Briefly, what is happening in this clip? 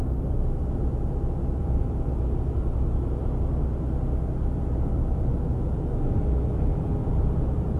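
Inside the cab of a Mercedes-Benz Actros 1848 truck cruising on a highway: the steady low drone of its straight-six diesel mixed with tyre and road noise.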